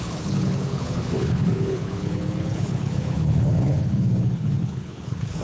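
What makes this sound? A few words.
car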